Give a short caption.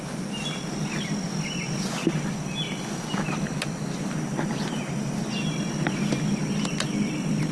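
Birds calling outdoors: many short, quick downward-sweeping chirps.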